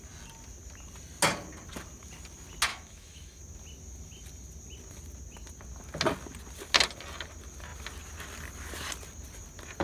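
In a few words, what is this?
camp gear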